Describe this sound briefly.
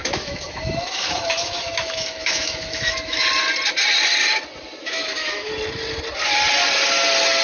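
Level crossing barrier with a hanging mesh skirt lowering.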